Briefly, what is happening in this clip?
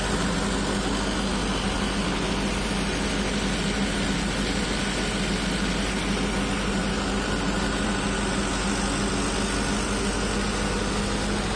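Steady low hum of running telecom equipment at a mobile-phone tower site, with a constant drone and even noise that does not change.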